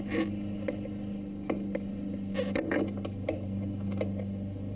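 Scattered clicks and light knocks of hands fitting the air filter into a dirt bike's plastic airbox, with a cluster of louder knocks near the middle, over a steady low hum.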